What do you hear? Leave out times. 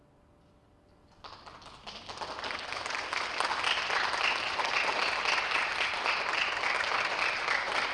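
Audience applauding.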